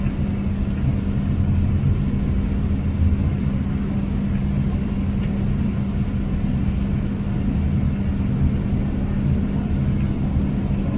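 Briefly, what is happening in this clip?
Airliner cabin noise heard at a window seat.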